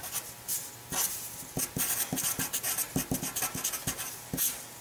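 Sharpie felt-tip marker writing on paper: faint, irregular short strokes and taps as letters are drawn.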